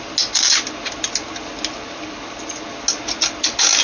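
Small steel bolts clinking and rattling as they are handled and set by hand into the bolt holes of a 48RE transmission valve body: a string of sharp metallic clicks, some with a short ring, loudest about half a second in and again near the end.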